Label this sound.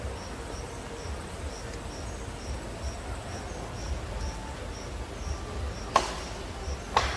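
insect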